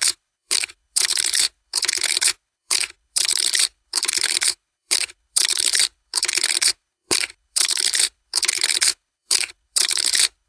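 Poker chips being shuffled by hand: repeated short bursts of clicking clatter, a little more than one a second, with silence between each.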